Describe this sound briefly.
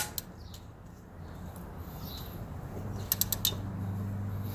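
Metal clicks and knocks of a wrench working loose the camshaft gear bolt of a Honda Civic engine over a steady low hum.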